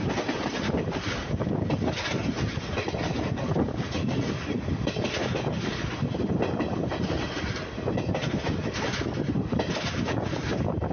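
Sri Lanka Railways diesel multiple-unit train running at speed, heard from its open doorway: a steady rumble of wheels on rails with irregular clacks over the rail joints.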